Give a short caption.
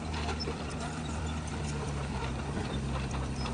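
Komatsu bulldozer's diesel engine running steadily.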